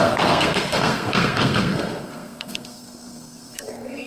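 Fast running footsteps on a stage floor: a quick series of thuds that fades away over about two seconds as the runners move off. A few faint taps follow near the end.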